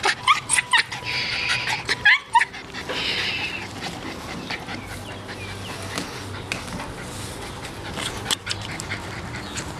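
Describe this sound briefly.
Miniature pinscher gnawing a wooden stick.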